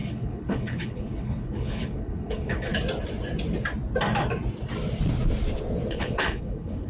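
Handling noise: scattered light knocks, clicks and rustles, busiest in the middle, with one sharper knock about six seconds in.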